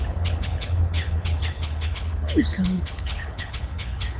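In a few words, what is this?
animal call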